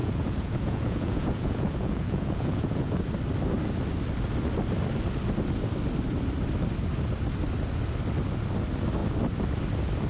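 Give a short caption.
Steady wind rush on the microphone of a camera mounted on a moving car, with the car's road noise underneath.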